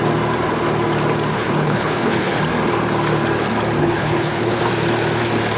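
Small jon boat's motor running steadily with a constant hum, over the rushing of water along the hull as the boat moves.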